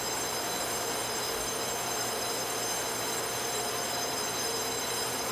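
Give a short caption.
Steady hum of a TRA passenger train standing at the platform, its on-board equipment running, with a steady whine and faint high-pitched tones above it.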